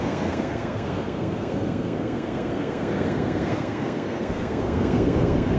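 Ocean surf washing in around the feet, with wind buffeting the microphone; a wave swells louder about four and a half seconds in.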